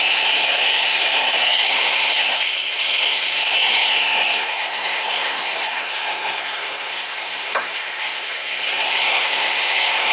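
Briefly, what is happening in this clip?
Handheld electric drill driving a 1 3/4-inch bimetal hole saw through a metal frame plate, enlarging a hole.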